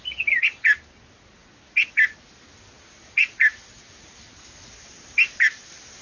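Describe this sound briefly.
Red-vented bulbul calling.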